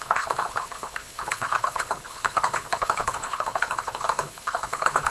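Typing on a computer keyboard: rapid runs of key clicks with brief pauses between them.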